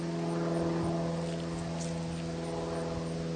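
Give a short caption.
Steady drone of an engine or motor held at one even pitch.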